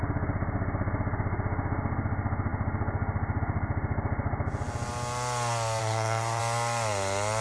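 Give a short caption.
A Skil 1631 69 cc two-stroke chainsaw revving up and down and cutting through a pine log.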